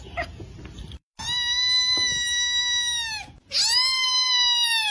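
Ginger kitten meowing loudly: two long, drawn-out high meows, the second rising and then falling in pitch, after a shorter, fainter stretch that breaks off briefly about a second in.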